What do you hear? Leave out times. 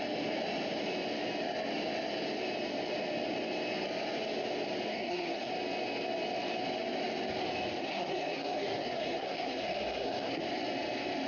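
Shop-Vac wet/dry shop vacuum running steadily, a constant loud whine from its motor with air rushing through the hose.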